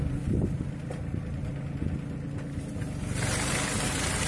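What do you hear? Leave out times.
Small engine running steadily as it drives a walk-behind field machine whose perforated steel drums churn through the soil.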